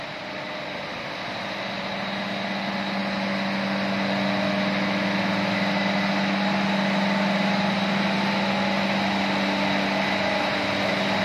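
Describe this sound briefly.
Ship's engine-room machinery running: the main engine.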